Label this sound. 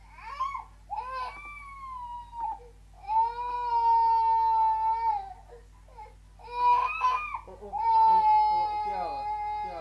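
baby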